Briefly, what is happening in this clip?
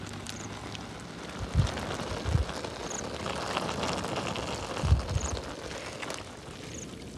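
Wood fire crackling under a steaming pan of noodles.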